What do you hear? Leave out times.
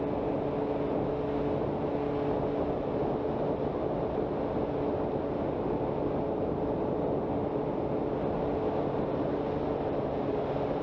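Brushless electric motor and propeller of a Bixler 3 RC plane running at a steady pitch in flight, heard from the onboard camera with wind rushing over the microphone.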